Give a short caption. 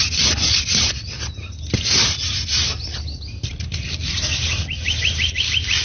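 Flat metal trowel blade scraping and smoothing wet mud in repeated rough strokes.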